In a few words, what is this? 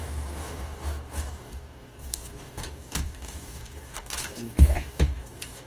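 craft knife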